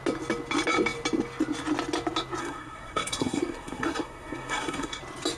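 Small iridescent glass pieces clinking and rattling as they are dropped into a glass dish: a quick, irregular run of sharp, ringing clinks, the loudest about half a second in.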